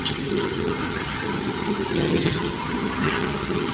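Water running steadily from a bathroom sink tap, with a few soft knocks.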